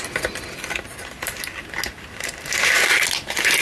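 Light clicks and rustles of a small cardboard box being opened, then the clear plastic sleeve holding thin charcoal sticks crinkling for about a second near the end, the loudest sound here.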